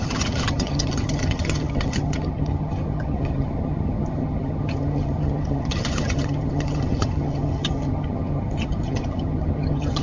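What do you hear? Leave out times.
Steady low hum of a car's engine idling, heard inside the cabin. Now and then there is brief rustling and crinkling as a plastic bottle and a chip bag are handled.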